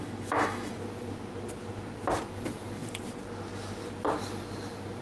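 Metal dough scraper chopping down through stiff, chilled brioche dough onto a wooden worktop: three sharp knocks about two seconds apart.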